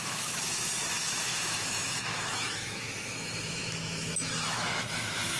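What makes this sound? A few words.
sledgehammer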